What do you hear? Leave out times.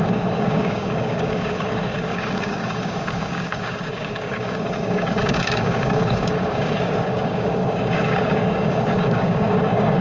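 Mountain bike rolling fast down a gravel trail: tyre rumble on loose gravel mixed with wind rushing over the helmet camera, swelling and fading with speed, with a few sharp rattles from the bike over bumps.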